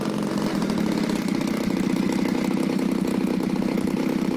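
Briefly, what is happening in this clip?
XYZ 20cc two-stroke gas engine of a model Corsair running with its propeller turning.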